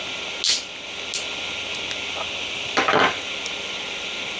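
Mazda key fob's plastic cover snapping loose as it is pried with a flathead screwdriver: one sharp click about half a second in and a faint tick a moment later. A brief crackle of the plastic fob being handled follows about three seconds in.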